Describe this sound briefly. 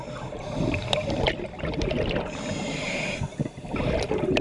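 Scuba divers breathing through regulators, heard underwater: repeated rushing, gurgling bursts of exhaled bubbles over a steady hum.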